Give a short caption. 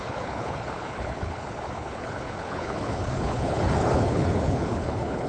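Sea waves breaking and washing up a pebble beach: a steady rushing surf that swells and eases.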